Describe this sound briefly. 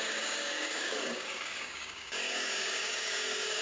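DeWalt jigsaw cutting through galvanized sheet-steel cable trunking, its blade rasping steadily through the thin metal.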